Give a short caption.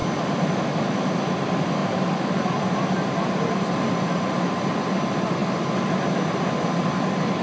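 Parked fire engine's engine running steadily close by: a constant, unchanging drone with a faint steady tone in it, and voices under it.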